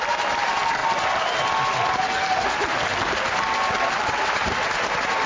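Studio audience applauding steadily, with a faint tune of short held notes underneath.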